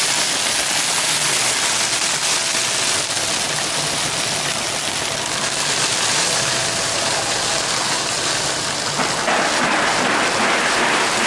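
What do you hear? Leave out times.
Incline cleated conveyor running and carrying loose product, a steady hiss of small pieces pattering and sliding.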